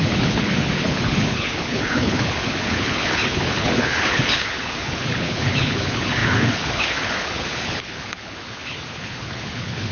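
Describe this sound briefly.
Heavy rain falling steadily.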